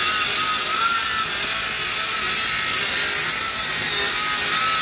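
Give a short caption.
Dongcheng DCMY185 cordless 7-inch circular saw ripping lengthwise through a thick board of hard, heavy wood. The blade's whine wavers in pitch as the motor works under load.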